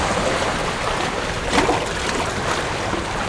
Jizazalay, Ponso no Tao - Waves and tides
Small pier, sound of the waves
Zoom H6 +Rode NT4